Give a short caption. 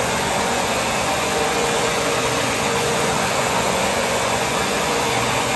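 Counter-rotating brush (CRB) floor machine running steadily, its motor droning and its brushes scrubbing across a linoleum floor to strip built-up wax.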